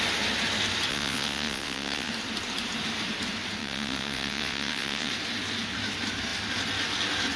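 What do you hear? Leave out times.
OO gauge model goods train running along the track, a steady rolling hiss of small wheels on rails with a low motor hum.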